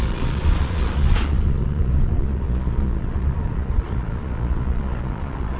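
Steady low rumble of background noise aboard the ship, with a single short click about a second in.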